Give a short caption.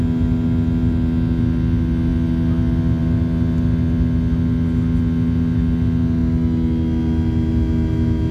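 Cabin noise of a Boeing 737-800 climbing after takeoff.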